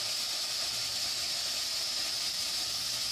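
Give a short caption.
Steam jetting from the open main steam valve of a small 3-inch vertical model boiler, with the burner off.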